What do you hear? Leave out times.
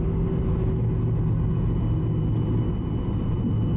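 Jet airliner's cabin roar on the landing rollout, heard from a window seat over the wing: a loud, steady low rumble from the engines and wheels on the runway.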